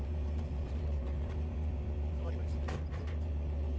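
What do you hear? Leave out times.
Heavy-equipment engine running at a steady speed, heard from inside the machine's cab, with a few faint clicks and rattles.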